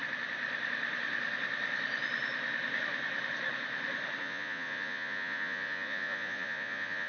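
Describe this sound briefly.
Volkan aerial ladder fire truck running, its engine under a steady high-pitched whine that holds at one pitch.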